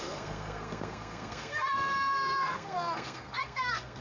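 Children shouting and calling out while playing, with a long high-pitched shout about two seconds in and two short ones near the end.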